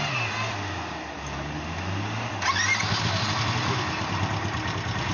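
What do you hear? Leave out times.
Lifted pickup truck's engine revving hard as it churns through deep mud.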